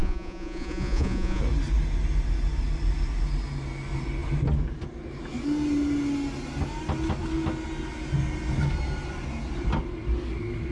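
5-ton electric forklift truck heard from inside its cab: electric motors humming steadily, with a stronger hum about five and a half to seven and a half seconds in, and a few short knocks from the mast and forks.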